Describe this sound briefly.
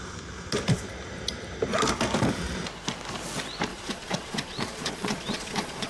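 Quadruped robot dog walking over rough ground: rapid mechanical clicking and ticking from its legs.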